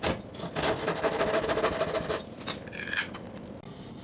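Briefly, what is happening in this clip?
Fine-toothed hand saw cutting through a light softwood strip in quick, even back-and-forth strokes.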